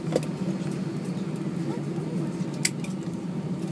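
Steady cabin noise of an Airbus A319 rolling out on the runway after touchdown: a low hum with two held tones from the engines and the wheels on the runway. Two sharp clicks come through, about a third of a second in and near three seconds in.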